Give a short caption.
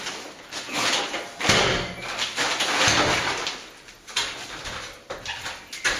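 Aluminium stepladder being opened and shifted into place, with irregular scraping, rustling and knocking throughout and a few sharper knocks.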